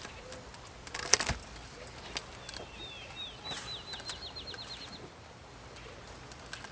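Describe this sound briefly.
Plastic deer netting and a PVC pipe gate post being handled.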